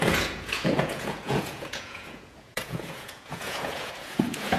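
Scattered handling sounds as kitchenware is unpacked from its box: packaging rustling and light knocks, with one sharp click about three seconds in.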